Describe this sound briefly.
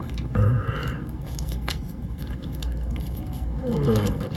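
Hands fitting plastic accessories onto a plastic action figure: faint rubbing and small clicks of plastic on plastic.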